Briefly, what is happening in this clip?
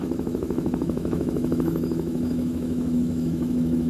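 A massed rock band holding a steady low chord that swells in loudness.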